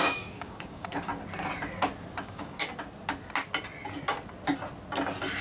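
Steel spoon stirring a thick mixture of crushed lemon, melted sugar and chilli powder in a dark metal pan, with repeated clinks and scrapes of the spoon against the pan.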